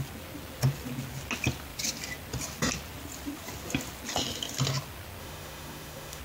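Small nail-art tools being handled, picked up and set down on a table: a scattering of light clicks and taps, the sharpest a little after two and a half seconds in, over otherwise near-silent room tone.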